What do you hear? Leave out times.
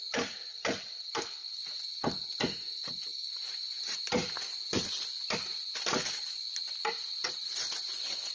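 Machete chopping into a green bamboo pole.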